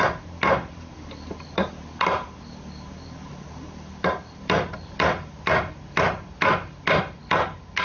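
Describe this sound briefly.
Claw hammer driving nails to fix a steel door hinge onto a thick wooden plank.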